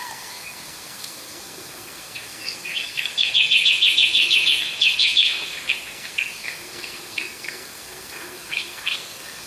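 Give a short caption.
Dawn chorus of forest birds.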